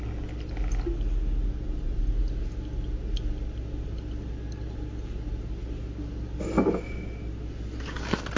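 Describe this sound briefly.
Handling sounds on a kitchen counter: scattered clicks and knocks of a clear plastic cake container, a glass and a fork, with two stretches of rustling plastic, over a steady low hum.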